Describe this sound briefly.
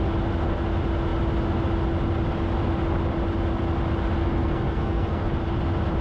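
Kenworth cab-over truck's Cummins diesel running steadily under load as it climbs a range with a double trailer set, heard from outside the cab window with heavy road and wind noise.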